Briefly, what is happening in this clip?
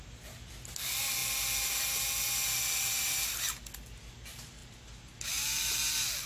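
Cordless electric screwdriver driving small screws into a Traxxas nitro engine, its motor whining in three separate bursts, each with a short rising spin-up.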